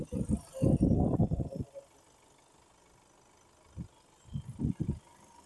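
Kia Seltos 1.5-litre CRDi four-cylinder diesel engine idling, heard close up from the open engine bay. It is loud and uneven with handling noise for about the first two seconds, then drops to a faint steady sound.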